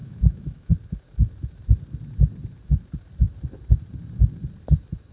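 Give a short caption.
A heart beating strongly: an even lub-dub rhythm of low thumps that repeats steadily throughout.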